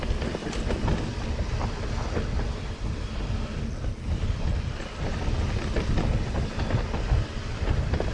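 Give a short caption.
Fezzari La Sal Peak 2.0 full-suspension mountain bike descending a dirt trail at speed: tyres rolling over dirt and gravel and the bike rattling and clicking over bumps, over a steady low rumble of wind on the microphone.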